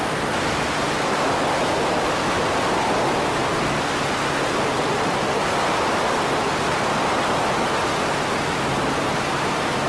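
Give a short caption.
Wind rushing over the microphone of a wingsuit flyer's camera in flight: a loud, steady, even rush of airflow.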